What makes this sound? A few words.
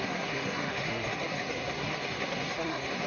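train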